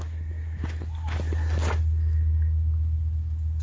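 A few footsteps and light knocks in the first two seconds, over a steady low hum.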